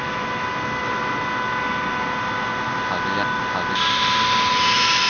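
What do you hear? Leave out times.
CNC tube-and-beam plasma cutting machine running, with a steady high whine throughout.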